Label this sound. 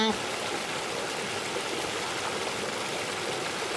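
waterfowl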